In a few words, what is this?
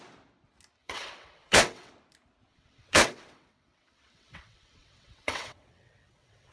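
revolver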